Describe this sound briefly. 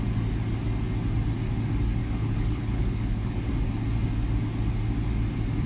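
Steady low cabin noise of a Boeing 787 Dreamliner, engines and airflow heard from inside the passenger cabin, even in level throughout.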